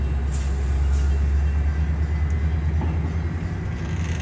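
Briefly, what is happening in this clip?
Metra commuter train of stainless bilevel coaches rolling past and pulling away, wheels clicking over the rail joints. Under it, the low drone of an MP36PH-3S diesel locomotive's EMD 16-645 two-stroke V16 engine steps up in pitch a few times as it throttles up.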